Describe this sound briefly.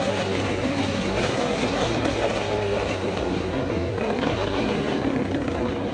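A single-cylinder four-stroke ATV engine under way on a dirt trail, heard from the rider's seat.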